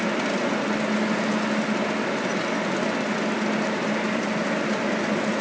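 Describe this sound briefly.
Food-production line running: wire-mesh conveyor belts and their machinery give a steady mechanical noise with a constant low hum.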